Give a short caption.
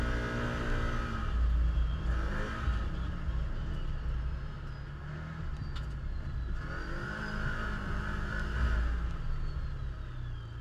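Can-Am Commander side-by-side's V-twin engine running as it drives along a gravel trail, its pitch climbing and falling back several times as the throttle is worked.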